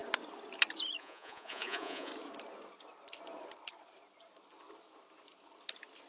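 Scattered sharp clicks and taps of hand tools working in a car's engine bay, with a soft rustle of movement, and a short bird chirp about half a second in.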